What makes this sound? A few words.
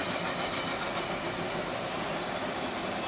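freight train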